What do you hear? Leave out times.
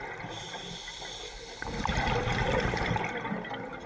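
Scuba regulator breathing underwater: a hiss at each inhale through the demand valve.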